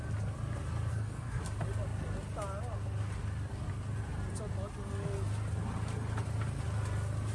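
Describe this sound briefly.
A vehicle's engine droning steadily, heard from inside the cab while driving, with occasional small clicks and knocks from the body.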